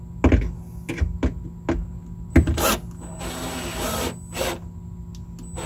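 Milwaukee cordless drill running in short bursts, the longest about a second, as it drills or drives a screw into a plastic mounting tab, with sharp knocks of handling and the bit meeting the part beforehand.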